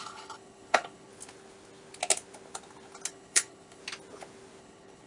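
Scattered sharp clicks and taps, about eight in all, from plastic measuring cups and a jar's screw lid being handled on a kitchen bench, with a faint steady hum underneath.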